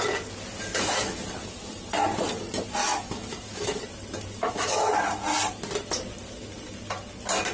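Slotted metal spoon scraping and clinking against a metal kadhai while fried besan pakodis are lifted out of hot oil, over a light sizzle of the oil. The strokes come irregularly, with a sharp clink about seven and a half seconds in.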